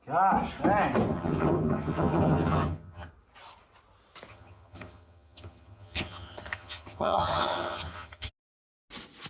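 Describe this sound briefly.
Wooden drawers of a circa-1900 apothecary cabinet being slid into its cubbyholes: faint scattered knocks.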